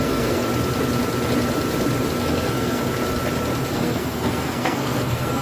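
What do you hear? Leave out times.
Electrolux top-loading washing machine running with a load of bed sheets in water: water swishing round the tub over a steady motor hum and a thin high whine.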